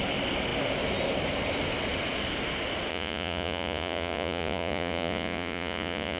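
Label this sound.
passing vehicles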